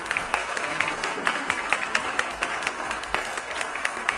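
Audience applauding, a dense and steady clapping of many hands.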